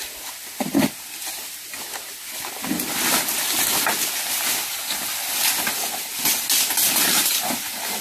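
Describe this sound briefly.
Irregular rustling, crinkling and snapping, like leafy plants being handled and torn.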